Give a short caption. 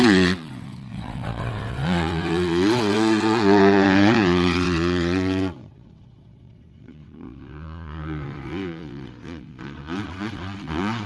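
Motocross dirt bike engine ridden hard around a track, the revs rising and falling again and again with the throttle over jumps and bumps.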